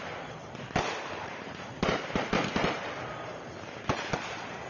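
Fireworks going off: a sharp bang at the start, another about a second in, a quick run of cracks between two and three seconds, and two more bangs a little after four seconds, over a steady crackling haze, with a faint whistle in the middle.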